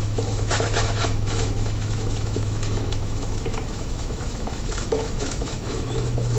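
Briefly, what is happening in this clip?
Gillette Blue3 Sensitive three-blade disposable razor scraping through shaving lather and stubble on the cheek and neck, in short repeated strokes. A steady low hum runs underneath.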